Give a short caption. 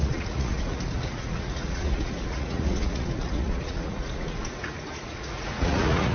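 Steady heavy rain with thunder.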